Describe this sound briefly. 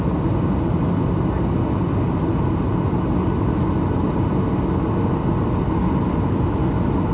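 Jet airliner cabin noise heard from a window seat beside the engine on the descent to landing: the engine and rushing airflow as a steady, deep, unbroken noise.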